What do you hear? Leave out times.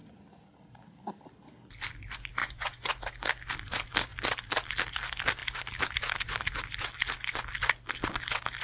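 Pet rabbit chewing a piece of crisp green vegetable close to the microphone.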